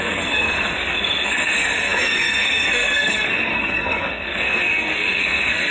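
Freight train of hopper cars rolling past, the steel wheels squealing in high, steady tones over the running rumble of the cars on the rails.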